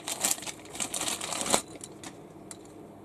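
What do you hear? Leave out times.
Thin clear plastic bag crinkling and rustling as hands work a small wooden toy locomotive out of it. It comes in two spells.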